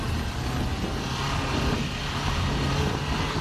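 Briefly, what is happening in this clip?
Car driving over a rough gravel track: a steady low rumble of tyres and engine with brief knocks here and there, and wind buffeting the microphone.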